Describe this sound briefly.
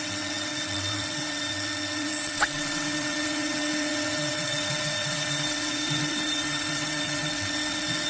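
TigerTec CNC router spindle running with a steady whine while its bit engraves an aluminium composite panel, over a lower sound that shifts as the head moves.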